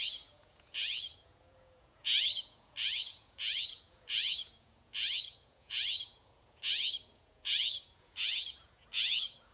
Soundscapes > Nature
Blue jay and cat 07/01/2024
Blue Jay and Cat
cat, farm, Blue-jay